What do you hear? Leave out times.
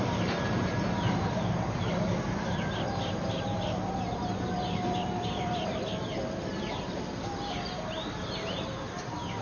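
Night insect chorus: crickets keep up a steady, high, pulsing trill, with many short chirps over it.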